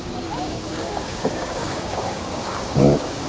Võnnu Parish, Tartu County, Estonia - Animal farm, small pigs
visiting the animal farm with the kids
Mäksa vald, Tartu maakond, Eesti, 31 May 2013, ~12:00